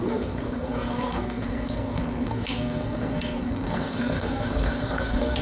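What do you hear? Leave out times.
Kitchen faucet running steadily into a stainless steel sink while rice is rinsed in a bowl, the cloudy rinse water poured off into the sink, with a few light clicks.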